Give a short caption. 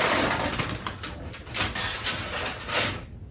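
A metal fork clinks and scrapes on a ceramic plate in scattered light knocks.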